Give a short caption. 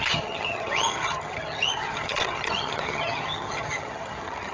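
Many birds calling at once, a steady mixed chorus of short calls.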